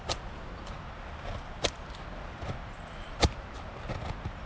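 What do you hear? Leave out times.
Peltonen Ranger Puukko M07 knife shaving curls down a wooden stick to make a feather stick: repeated short scraping strokes.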